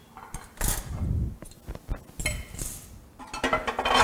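Cutlery and dishes clinking and knocking: a fork and knife against a baking tray and plate, a few separate knocks and then a longer clatter near the end.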